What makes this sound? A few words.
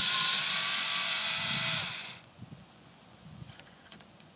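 power screwdriver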